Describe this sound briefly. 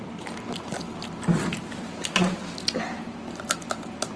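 Takis rolled corn tortilla chips being crunched and chewed close to the microphone.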